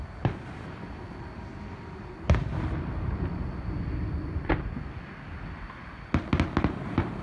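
Fireworks display: scattered aerial shell bursts, the loudest bang about two seconds in followed by a low rumble. A quick string of about six bangs comes near the end.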